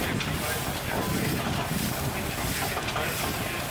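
Steam traction engine running as it drives slowly, largely covered by heavy wind noise on the microphone. The sound cuts off abruptly near the end.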